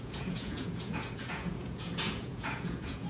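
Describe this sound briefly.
Paintbrush stroking acrylic paint onto paper.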